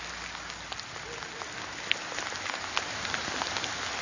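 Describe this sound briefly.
Hail and rain falling.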